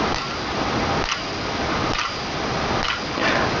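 Coil of a homemade capacitor-discharge magnetic pulser clicking once with each pulse, as an SCR fires a bank of photo-flash capacitors through it: five sharp ticks a little under a second apart. The pulses are running strong, with a small bulb in series as the current limiter.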